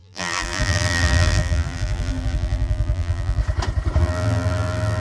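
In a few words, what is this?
auto-rickshaw engine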